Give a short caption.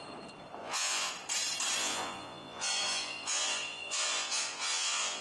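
Steel training longswords clashing in a sparring bout: about eight sharp, ringing blade strikes in quick exchanges, each ring dying away within a moment.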